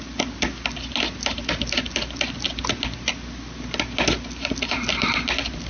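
A small screwdriver turning the screw of a PCB screw-terminal block to clamp a toroid choke's wire lead, heard as a run of faint, irregular clicks, several a second.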